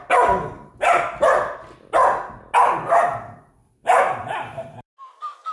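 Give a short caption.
A dog barking, about nine sharp, loud barks in quick succession.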